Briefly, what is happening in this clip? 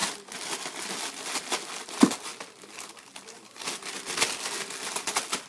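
Thin clear plastic bag crinkling and crackling as a cat paws, bites and rolls on it, in irregular bursts.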